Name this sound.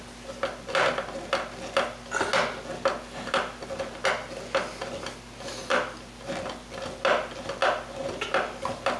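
hand tool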